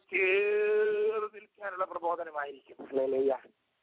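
A man singing over a telephone line, so the sound is narrow: one long held note, then shorter phrases.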